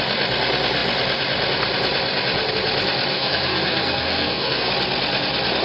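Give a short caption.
Bachmann K-27 model steam locomotive running on blocks, with its Phoenix sound system playing steam locomotive sound through the onboard speaker: a loud, steady rushing hiss that starts suddenly a moment in.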